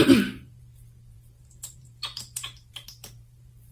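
A short, loud sound in the first half-second, then a scatter of small, sharp clicks from about two seconds in.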